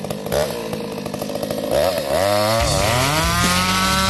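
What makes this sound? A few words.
chainsaw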